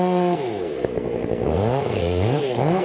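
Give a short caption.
Large chainsaw boring a plunge cut into a fir trunk to set the hinge wood.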